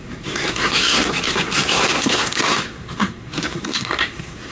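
Plastic bags of small parts crinkling as they are handled in a cardboard box, for about the first three seconds, then a few light clicks of small aluminium clamp blocks being set down on the table.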